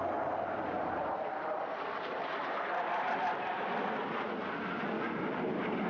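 Steady jet roar from four F-16 Fighting Falcons of the US Air Force Thunderbirds flying in close diamond formation.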